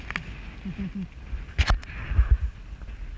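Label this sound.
goose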